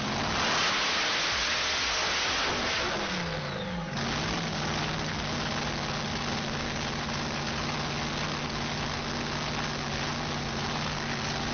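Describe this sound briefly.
Dragster engine running very loud at a steady idle.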